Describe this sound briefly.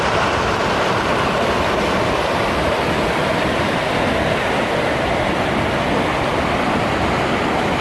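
River water flowing over shallow riffles, a steady, even rush.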